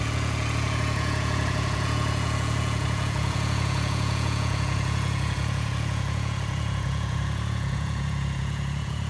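Triumph Daytona 675's three-cylinder engine idling steadily through an Arrow aftermarket exhaust.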